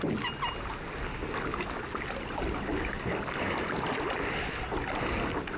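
Wind noise with scattered light clicks and knocks from gear being handled in a boat.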